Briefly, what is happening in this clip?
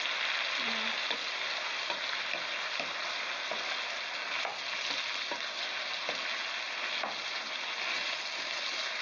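Eggplant chunks and squirrel meat sizzling in a pot as they are stirred and turned with a wooden spoon.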